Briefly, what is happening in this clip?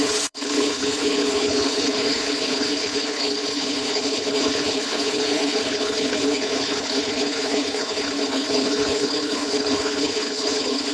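Mastermax MX-801 angle grinder running steadily with a core bit, cutting a hole through a stone countertop, its motor whine steady throughout.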